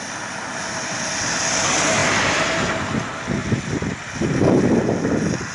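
Cars driving past on a wet, slushy road: tyres hissing on the wet asphalt, swelling as a vehicle nears, then heavy irregular rumbling and gusts of wind buffeting the microphone as a car passes close, until the sound cuts off abruptly near the end.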